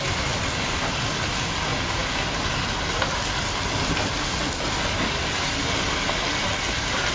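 Tomatoes and vegetables sizzling and simmering in a pot on an induction hob, a steady crackling hiss, with a few faint clicks of a ladle against the pot.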